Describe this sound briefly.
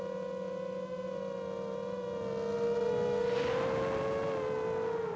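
FPV quadcopter's electric motors and propellers giving a steady, high whine that wavers slightly in pitch.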